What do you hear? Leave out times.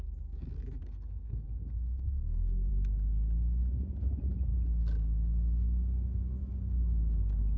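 Mercedes-Benz SLK 230's supercharged 2.3-litre four-cylinder engine heard from inside the cabin while driving.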